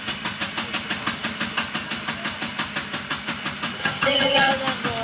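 An engine running with a rapid, steady beat. A voice is briefly heard about three and a half seconds in.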